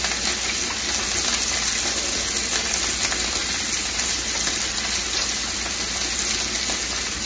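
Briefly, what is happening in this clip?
A steak frying in an overheated frying pan with cooking oil smoking past its smoke point: a steady, unbroken sizzle.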